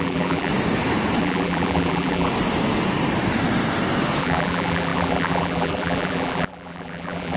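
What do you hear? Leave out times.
A swollen river rushing through whitewater rapids over rocks, high with snowmelt, making a loud, steady noise of water.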